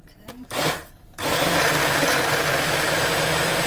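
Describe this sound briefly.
A single-serve blender blending a fruit smoothie in pulses.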